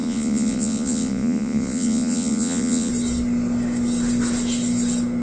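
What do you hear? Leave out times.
A whisk scraping and stirring thick cake-mix batter in a stoneware baking pan, in irregular strokes with brief pauses. Under it runs the steady hum of an electric ice cream maker churning.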